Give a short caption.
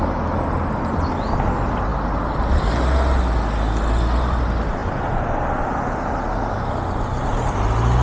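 Road traffic going past on a street.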